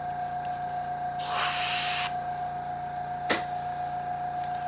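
Gravity-feed airbrush giving a short burst of spray, about a second of air hiss, as paint is laid along a masking-tape edge. A single sharp click comes a little later over a steady background hum.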